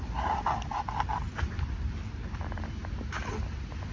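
Bubble tea with tapioca pearls being sucked up through a wide plastic straw: a run of short slurps in the first second and a half, then a brief hiss a little after three seconds, over a low steady rumble.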